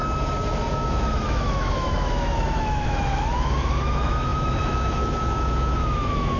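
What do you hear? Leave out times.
Freeway traffic in heavy rain, a steady hiss of tyres and spray on the flooded road with a low engine rumble, breaking off abruptly a few times.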